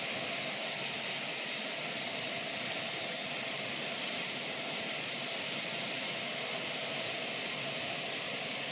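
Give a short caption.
Steam blowing off from a standing GWR 64xx pannier tank locomotive, most likely through its safety valves: a continuous loud hiss, strongest in the treble, with a faint steady tone beneath it. It does not vary for the whole time.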